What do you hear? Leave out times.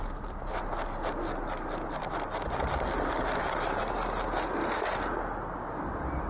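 Dry leaves, twigs and brush crunching and rustling as a player moves through undergrowth, with gear and a rifle knocking.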